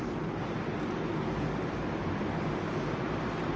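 Steady background noise, a constant even rushing hiss, in a pause between spoken phrases.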